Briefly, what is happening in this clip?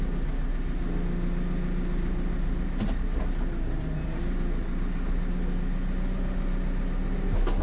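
Diesel engine of a JCB 3CX backhoe loader running steadily, its pitch rising and falling as it works, with a few sharp knocks now and then.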